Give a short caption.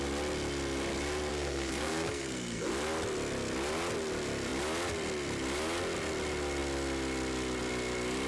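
Johnson 9.9 Seahorse two-stroke outboard motor running loud and close.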